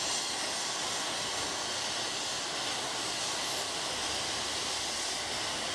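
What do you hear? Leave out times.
Twin-turbine AW139 air ambulance helicopter running on the ground: a steady high turbine whine over the rush of the turning rotor.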